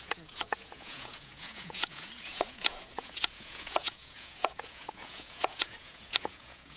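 Kitchen knives slicing red shallots on a wooden stump chopping block: irregular, sharp taps of the blades striking the wood, about two or three a second. Faint voices in the background.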